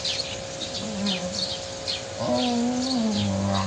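A small bird chirping over and over, short falling chirps about twice a second. A person hums a low note briefly about a second in, then holds a longer two-note hum through the second half.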